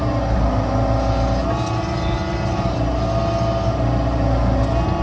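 Excavator's diesel engine running steadily while digging, with a pump whine over it; the engine note dips and recovers a few times as the hydraulics take load.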